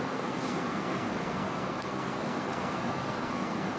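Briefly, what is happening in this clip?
Steady drone of fire apparatus engines running their pumps at a working fire, unchanging throughout with a few faint clicks.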